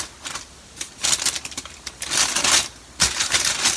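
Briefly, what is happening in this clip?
Crinkled foil packet and plastic toy packaging being handled, rustling and crinkling irregularly, with a few sharper crinkles along the way.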